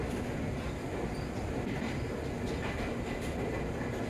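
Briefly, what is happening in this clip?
A Joshin Line electric train running along the track.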